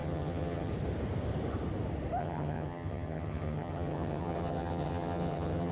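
Steady low outdoor rumble of wind and distant ocean surf, with a few faint short chirp-like sounds in the second half.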